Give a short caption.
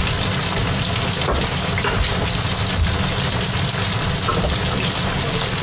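Bacon and mushroom pieces frying in a wok: a steady crackling sizzle as the bacon cooks.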